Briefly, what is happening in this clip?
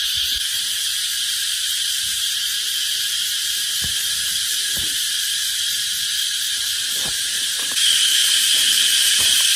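Steady high-pitched hiss with scattered light clicks and knocks.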